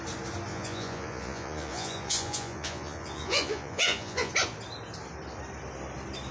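Puppies playing give a quick burst of about half a dozen short, high yips and squeaks a little past the middle, over a steady quiet background.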